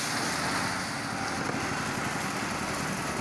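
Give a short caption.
Engine-driven sawmill machinery running steadily at a woodworking shed, with two long stretches of a louder, higher hiss as a timber beam is pushed through and cut.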